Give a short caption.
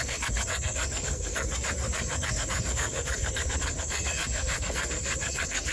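Insects, crickets by the sound of it, chirping in a fast, even pulse, faintly, over a low steady rumble.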